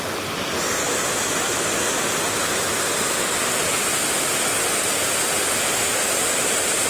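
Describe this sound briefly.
A large waterfall plunging into a narrow rock gorge: a steady, loud rush of falling and churning water.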